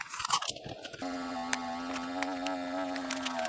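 A plastic vacuum storage bag crinkling and clicking as it is handled and sealed. Then, about a second in, a small electric vacuum pump starts and runs with a faint, steady hum, drawing the air out of a filament storage bag.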